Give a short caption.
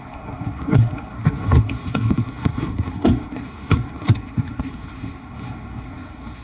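Hands fitting a replacement car speaker into a Mercedes W124 dashboard opening and pressing the plastic dash speaker grille back on: scattered clicks, knocks and plastic rattles.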